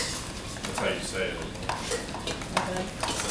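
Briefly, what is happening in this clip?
Metal clattering and scraping of a spaetzle maker and steel pots being handled on a stovetop.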